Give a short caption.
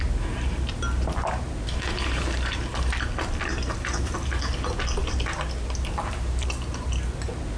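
A person gulping water from a glass, close to the microphone: small sips and swallows.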